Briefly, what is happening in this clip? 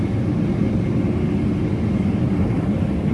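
Combine harvester running steadily while cutting wheat, heard from inside its cab: a constant deep engine and machinery drone with a steady hum.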